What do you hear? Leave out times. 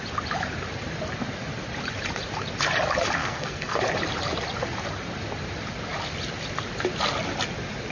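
Shallow water splashing and trickling, as if being waded through or scooped.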